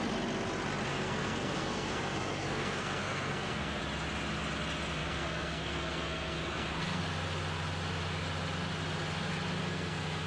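John Deere utility tractor's diesel engine running under load while mowing tall grass, a steady engine note with the mower noise around it. The engine note shifts to a different pitch about three and a half seconds in and again near seven seconds in.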